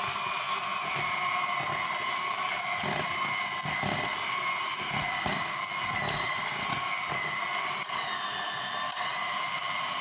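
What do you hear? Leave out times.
Electric hand mixer running, its motor whine wavering in pitch as the beaters work flour into the batter.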